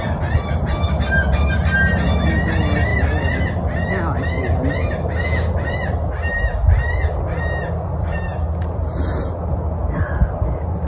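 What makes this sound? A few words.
bird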